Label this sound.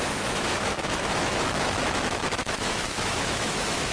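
FPV drone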